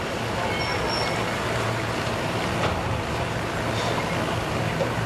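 Steady low rumble of idling engines under a broad, even hiss.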